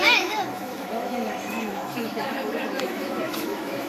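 Many people talking at once, with a child's high-pitched call standing out just after the start.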